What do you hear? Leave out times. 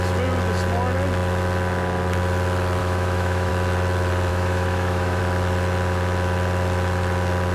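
Paramotor's two-stroke engine and propeller going to full throttle for takeoff.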